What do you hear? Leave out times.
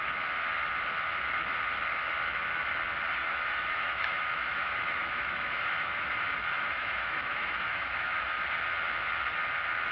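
Motorcycle engine running steadily at highway speed, mixed with wind rush over the handlebar-mounted microphone.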